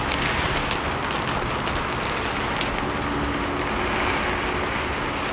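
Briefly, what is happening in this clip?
Steady rain falling, an even hiss with a few sharper drop ticks and gentle swells in intensity.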